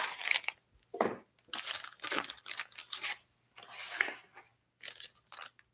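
A small cardboard box being opened and its packing handled: irregular crinkling and tearing of cardboard and packing material in short bursts.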